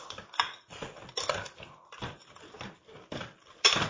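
Metal spoon stirring raw mutton head pieces, onions and spices in a pressure cooker: irregular clinks and scrapes of spoon against the pot, several a second, loudest about four seconds in.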